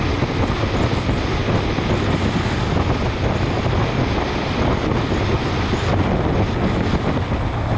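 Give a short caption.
Wind rushing over the microphone of a camera on a motorcycle at road speed, steady throughout, with the motorcycle's engine and tyre noise underneath.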